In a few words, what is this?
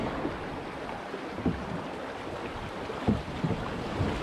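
rapids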